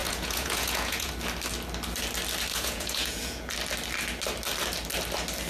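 Plastic zip-top freezer bag crinkling as it is handled and its zip seal pressed shut, an irregular run of crackles and small clicks.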